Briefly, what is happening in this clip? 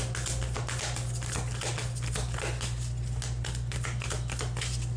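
A deck of tarot cards being shuffled by hand: a long run of quick card clicks and riffles.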